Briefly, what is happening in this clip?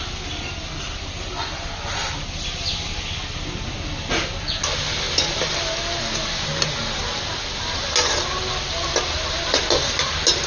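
Palm-fruit fritters deep-frying in hot oil in an iron kadai, with a faint steady sizzle and a steel slotted spoon clicking against the pan several times as the fritters are turned.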